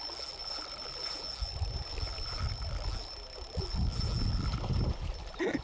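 Hooked carp thrashing and splashing at the water's surface while being played on a spinning rod, with water noise that grows louder about four seconds in. A short squeal rising and falling in pitch cuts in near the end.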